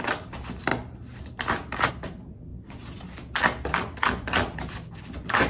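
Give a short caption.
Tarot cards being shuffled by hand: a quick, irregular run of light card slaps and flicks.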